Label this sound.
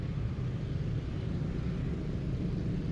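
road traffic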